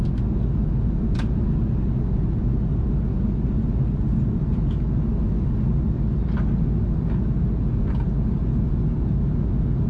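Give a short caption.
Steady low rumble of an Airbus A330-300's economy cabin in cruise flight: engine and airflow noise, with a few faint clicks.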